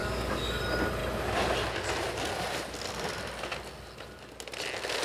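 A Hitachi excavator's diesel engine runs while its bucket tears into the wooden wall of a house: timber cracking and crunching as boards break away, with thin high squeals in the first two seconds.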